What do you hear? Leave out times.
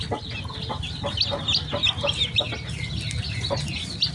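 Hatching chick peeping rapidly and continuously in short, high, falling notes, with small clicks and crackles of eggshell being peeled away by fingers.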